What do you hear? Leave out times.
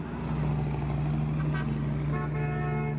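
Parade of fire engine and big-rig diesel trucks rolling past one after another, their engines running steadily.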